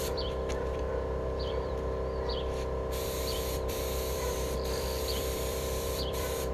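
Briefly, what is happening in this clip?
HVLP paint spray gun on an air hose spraying enamel, a hiss that starts and stops with each trigger pull, many short passes in a row, over a steady hum.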